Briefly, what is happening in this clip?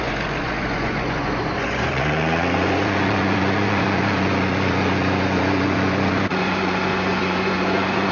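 Schlüter tractor's diesel engine running steadily.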